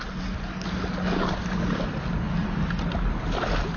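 Hooked peacock bass thrashing and splashing at the surface as it is drawn in to the bank.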